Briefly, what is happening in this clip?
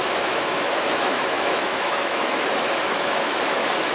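Steady, even rushing of water with no breaks.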